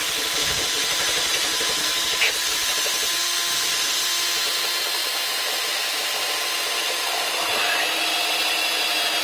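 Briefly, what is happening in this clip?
Cordless drill with a 5/16-inch twist bit boring a bolt hole through thick aluminum.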